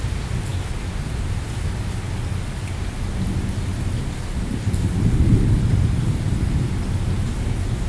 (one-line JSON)
{"title": "tamtamART.Taipei - Thunderstorm", "date": "2013-06-23 16:49:00", "description": "Thunderstorm, Indoor, Near the main door, Microphone placed on the ground, Sony PCM D50 + Soundman OKM II", "latitude": "25.05", "longitude": "121.52", "altitude": "24", "timezone": "Asia/Taipei"}